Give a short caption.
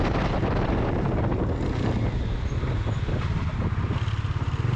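Bajaj Dominar 400's single-cylinder engine running under way, heard from the rider's seat.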